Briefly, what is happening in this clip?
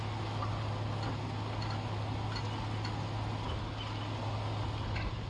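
White 4-270 four-wheel-drive tractor's diesel engine running steadily under load, pulling a strip-till toolbar through the field.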